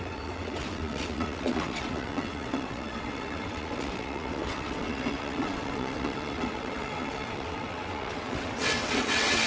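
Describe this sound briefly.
Double-deck regional push-pull train passing close at speed: a rolling rumble that builds, with rhythmic wheel clicks over the rail joints.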